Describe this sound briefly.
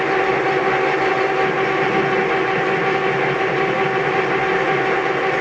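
Metal lathe running with its three-jaw chuck spinning.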